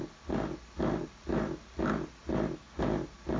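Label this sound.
speaker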